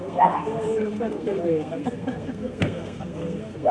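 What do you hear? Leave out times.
A dog barking.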